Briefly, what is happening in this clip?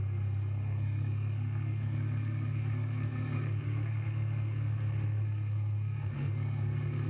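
Honda VTR1000's 90-degree V-twin engine running loudly under way, heard from on the bike.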